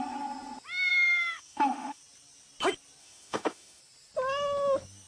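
A domestic cat meowing twice: one drawn-out meow about a second in and a shorter one about four and a half seconds in. Brief snatches of a repeating tone and two sharp clicks fall between them.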